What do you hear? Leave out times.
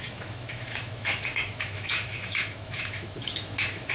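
Metal calipers being slid and set on the thin wall of a plastic 3D-printed test cube to measure it: faint, irregular small clicks and scrapes, over a steady low hum.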